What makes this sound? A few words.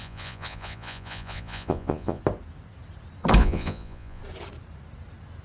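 footsteps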